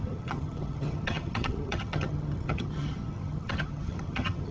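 Computer keyboard keys clicking in an irregular run of separate keystrokes as shortcuts and numbers are typed, with undo pressed several times in a row and then extrude.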